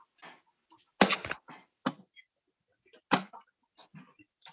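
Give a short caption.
Kitchen knife chopping a block of unscented candle wax on a cutting board: irregular knocks of the blade striking the board.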